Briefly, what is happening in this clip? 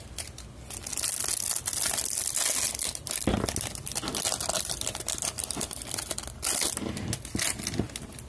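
Plastic shrink wrap being torn and crinkled off a stack of trading cards, in irregular bursts of tearing and rustling with short pauses between.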